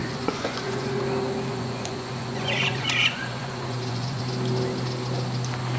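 Two short, raspy calls from sulphur-crested cockatoos about two and a half seconds in, over a steady low hum.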